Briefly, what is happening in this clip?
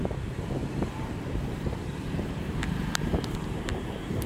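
Wind buffeting a chest-mounted phone's microphone over a steady low road rumble while cycling.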